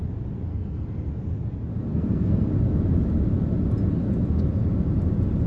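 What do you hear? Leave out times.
Steady cabin noise of a Boeing 787-8 Dreamliner in flight: an even, low rumble of airflow and engines.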